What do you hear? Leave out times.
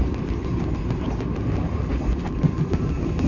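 Running noise of an Odakyu 8000 series electric train heard from the driver's cab, fast-forwarded: a dense, steady rumble with many quick clicks and a few brief high tones.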